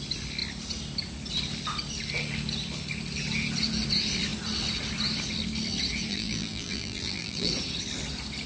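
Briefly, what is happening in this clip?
Birds chirping and insects trilling steadily in the background.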